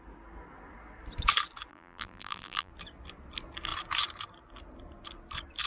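Japanese white-eye pecking at a halved pomelo close to the microphone: a run of small, sharp, irregular ticks and crunches, a few a second, starting about a second in and stopping near the end.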